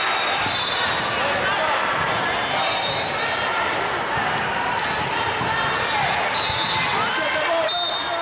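Reverberant din of a large sports hall with volleyball games in play: many voices talking and calling, volleyballs being struck and bouncing on the hardwood courts, and sneakers squeaking now and then.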